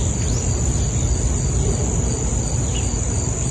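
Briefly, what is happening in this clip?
Steady high-pitched insect trilling, like crickets, over a low outdoor rumble, with a few faint short chirps.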